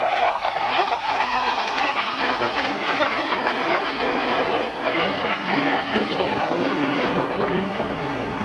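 A CF-101 Voodoo's twin J57 turbojets making loud, crackling jet noise as the fighter banks through a low pass. The noise swells just after the start, holds steady, and cuts off suddenly for a moment near the end.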